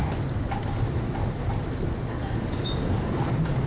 Vissershaven, Den Haag, Nederland - Wind blowing through 'The Hague Beach Stadium'
A stormy wind blowing through a deserted Beach Stadium in Scheveningen. The sound was more spectacular and diverse on a few other spots but I don't have the right equipment for that kind of wind.
Binaural recording.
11 July, ~21:00